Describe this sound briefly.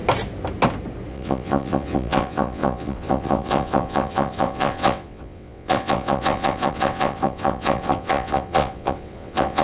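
Cleaver slicing onions on a wooden chopping board.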